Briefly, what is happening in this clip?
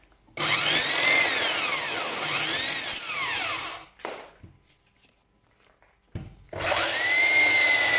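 Handheld electric belt sander sanding a wood-and-epoxy tabletop, run in three stretches: its motor whines up in pitch as it spins up and drops away when switched off.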